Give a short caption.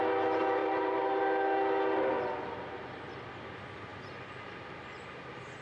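An approaching GE ES40DC diesel locomotive, its rumble slowly growing louder, sounds its air horn in two long blasts.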